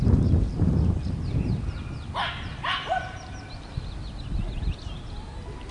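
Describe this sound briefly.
A dog barking in two short pairs.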